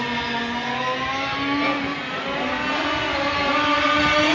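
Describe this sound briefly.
Radio-controlled Formula 1 model cars racing, their motors whining and changing pitch up and down as they speed up and slow down.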